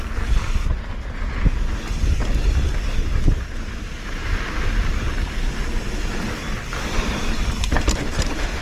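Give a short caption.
Mountain bike riding fast down a rough dirt-and-rock trail: knobby tyres grinding over dirt and rock, with the bike rattling and knocking over bumps, under steady wind rumble on the microphone.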